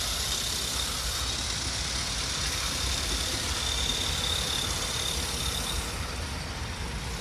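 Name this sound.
model steam locomotive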